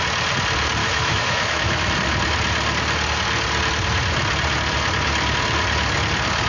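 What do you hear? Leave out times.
Massey Ferguson 165 tractor engine idling steadily.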